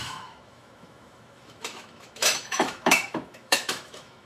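Kitchen clatter of dishes being handled. A short rush of noise at the start, then a string of sharp clinks and knocks, loudest from about two to four seconds in.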